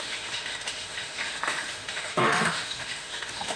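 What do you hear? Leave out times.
Kitchen tap running onto a metal wok as it is washed and wiped by hand, with water splashing. There are a few sharp metal knocks of the wok against the sink.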